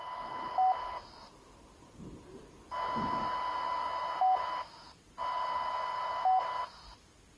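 Handheld radio transceiver's speaker putting out three short stretches of hiss with a steady tone, each with one short beep, with silent gaps between; no voice comes through.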